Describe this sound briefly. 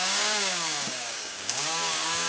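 Husqvarna two-stroke chainsaw running at high revs and cutting through branch-wood logs. The engine pitch sags and recovers several times as cuts load it and finish.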